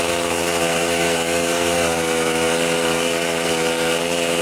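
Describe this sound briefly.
Yuzhoukee 105cc two-stroke chainsaw with a 42-inch bar running at high revs while cutting through a large log, its note wavering under load.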